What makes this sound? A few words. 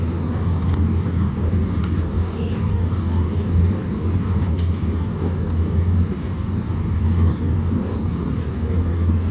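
boat engine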